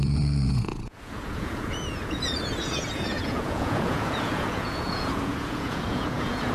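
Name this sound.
dog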